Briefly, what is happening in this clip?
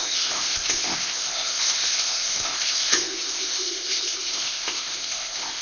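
Sliced onions sizzling steadily in hot oil in a kadai.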